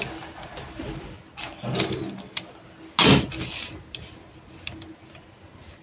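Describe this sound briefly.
Felt-tip marker rubbing on pattern paper as it is drawn along a clear plastic curve template.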